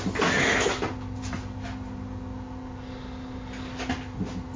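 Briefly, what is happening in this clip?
Hands working the front of a Panasonic inverter microwave.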